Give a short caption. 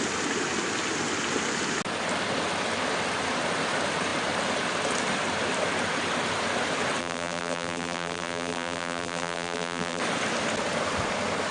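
Mountain stream running over rocks: a steady rush and splash of water whose tone shifts abruptly a few times.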